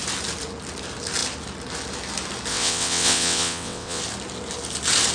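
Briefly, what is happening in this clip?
Miniature poodle puppies playing with plush toys in a dog bed: irregular rustling and crinkling as they tug and tumble.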